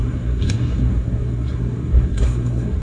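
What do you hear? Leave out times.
Pencil drawing along a clear plastic ruler on paper.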